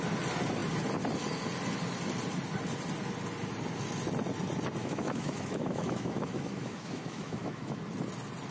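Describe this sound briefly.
Riding in an auto-rickshaw in city traffic.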